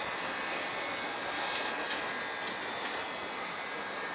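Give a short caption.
Queensland Rail BB18¼ steam locomotive standing at the platform with a steady hiss of escaping steam.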